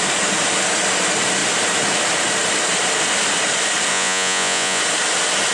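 Steady rushing noise from the engine bay of a car idling with the air conditioning on max, its compressor and cooling fan running during an R134a charge.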